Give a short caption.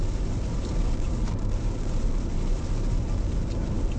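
Steady low rumble of a car's road and engine noise heard from inside the cabin while driving on a rain-wet road.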